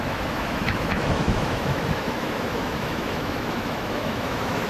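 Whitewater rapids of a rocky mountain river rushing steadily around boulders.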